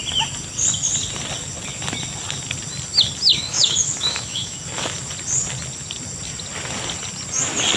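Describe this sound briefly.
Rustling and handling in grass and leaf litter, with short high chirps scattered throughout over a steady high insect hum.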